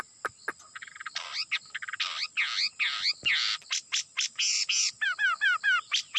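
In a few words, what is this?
songbird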